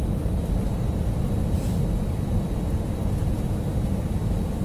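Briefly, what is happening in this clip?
Steady low rumble inside an Airbus A319 cabin during descent: engine and airflow noise heard from a window seat beside the wing engine.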